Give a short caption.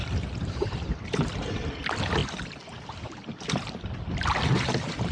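Rowboat under way into a gusty headwind: water splashing irregularly against the hull and oars.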